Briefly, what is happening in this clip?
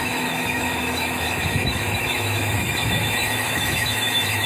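Metal lathe running steadily, its chuck spinning a tiger bronze bushing during rough machining: a continuous mechanical hum with a steady high whine.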